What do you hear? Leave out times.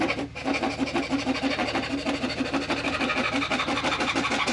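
A woodworking tool working on wood: a fast, even scraping rattle over a faint steady hum.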